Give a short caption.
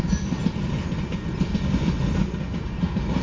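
Freight train rolling past a grade crossing: a steady loud rumble of the cars.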